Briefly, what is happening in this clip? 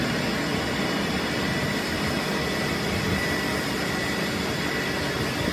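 Cup grinding wheel resurfacing the face of a truck flywheel turning on a lathe: steady machine running with the grind of abrasive on steel.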